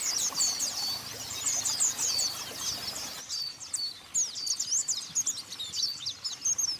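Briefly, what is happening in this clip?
Mountain white-eye singing a fast, unbroken run of high chirps and trills.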